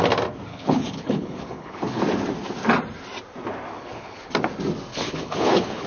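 Plastic drop-in bed liner being tugged and shifted in a pickup bed: irregular knocks and scrapes as the liner bumps and drags against the bed.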